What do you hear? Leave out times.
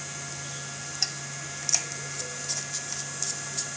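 Homemade 7000 W IGBT electric fish-shocking inverter running with a steady hum and faint high whines while its output is tried in water.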